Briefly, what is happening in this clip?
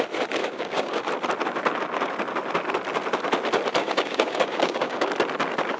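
Steady rain pattering, a dense run of small drop taps that starts suddenly and keeps on evenly.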